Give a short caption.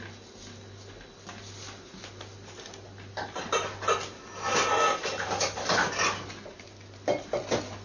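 Metal cat food bowls clinking and clattering on newspaper as kittens nose and paw at them.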